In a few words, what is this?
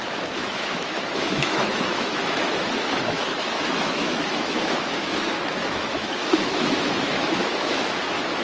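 waves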